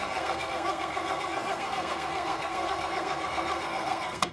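1949 Dodge truck's flathead inline-six being cranked over by the starter, a steady rhythmic churn that stops with a sharp click about four seconds in. The cranking is working the mechanical fuel pump, which is delivering fuel.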